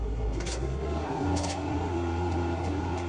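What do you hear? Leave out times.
Angle grinder grinding a steel plate joint.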